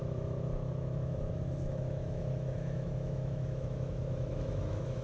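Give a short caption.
ATV engine running steadily at low revs, its pitch holding constant.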